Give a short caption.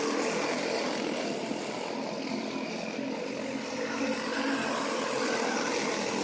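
Several quarter midget race cars' small single-cylinder Honda engines running together as the pack laps the oval.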